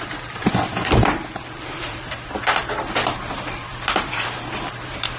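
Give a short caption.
iPhone 5 front screen assembly being pressed into its frame by hand: scattered small clicks and snaps as its clips seat, with rubbing and handling noise between them.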